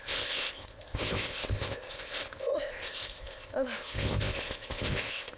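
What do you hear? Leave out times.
Trampoline being bounced on.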